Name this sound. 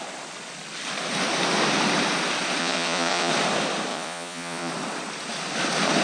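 sea waves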